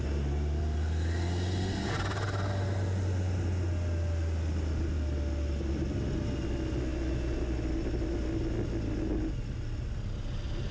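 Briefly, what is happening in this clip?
Turbocharged Mazda MX-5 NC 1.8-litre four-cylinder engine, heard from beside the turbocharger and intake, accelerating through the gears; its note climbs and drops several times.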